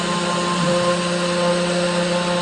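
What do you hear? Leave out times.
FoxAlien WM3020 desktop CNC milling out a PCB profile with a 2 mm corn-cob end mill: the spindle gives a steady whine of several tones. Lower stepper-motor tones shift in pitch a few times as the cut changes direction.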